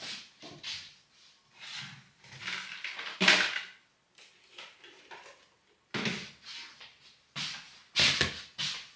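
Kitchen clatter: a series of short knocks and rattles as cupboards are opened and dishes moved, then a plastic bowl set down on a tiled countertop about eight seconds in.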